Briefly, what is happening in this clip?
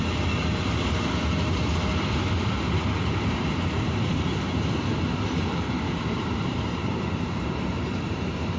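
Freight train of empty flat wagons rolling past behind a Siemens Vectron electric locomotive.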